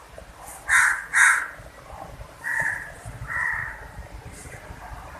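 A crow cawing: two loud caws about half a second in, then three fainter ones spaced out after.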